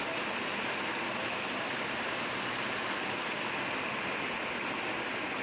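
Heavy rain pouring steadily onto banana leaves, vines and grass: a continuous, even hiss.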